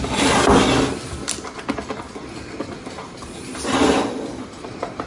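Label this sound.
spatula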